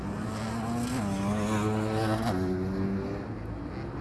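Enduro dirt bike engine revving under acceleration. Its pitch climbs over about a second and a half, then drops sharply about two and a half seconds in, as at a gear change, over a steady low rumble.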